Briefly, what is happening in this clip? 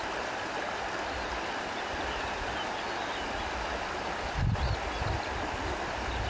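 Steady rush of flowing river water.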